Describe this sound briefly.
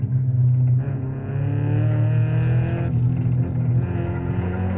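Autocross car's engine pulling hard under acceleration from inside the open cockpit.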